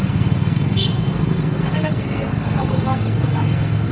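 Street traffic passing close by, mostly motorcycles and cars, heard as a steady low engine rumble.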